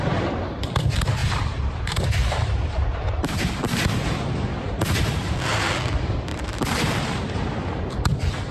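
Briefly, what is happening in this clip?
Fireworks going off: about ten sharp bangs of aerial shells bursting, spaced irregularly, over a continuous low rumble.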